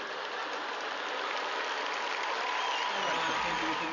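Large audience applauding and laughing: dense, steady clapping from many hands.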